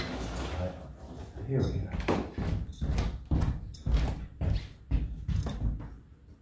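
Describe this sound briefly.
Irregular knocks, taps and clatter of hand tools and small objects being picked up and set down.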